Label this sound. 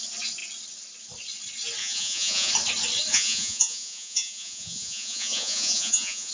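knife on skillet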